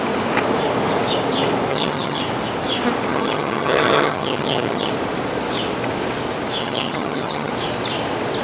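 Garden ambience: small birds chirping in short clusters of high notes throughout. About three and a half seconds in, an insect buzzes briefly and loudly past the microphone.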